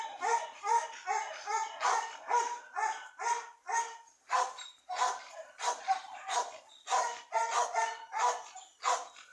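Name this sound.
dog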